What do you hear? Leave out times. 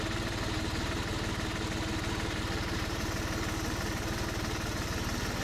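New Holland tractor's diesel engine idling steadily while hitching up a disc harrow.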